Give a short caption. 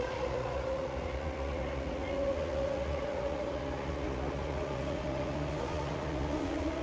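Seibu 2000 series electric train running under power, heard loud from inside the car. The whine of the traction motors and gears rises steadily in pitch as the train accelerates.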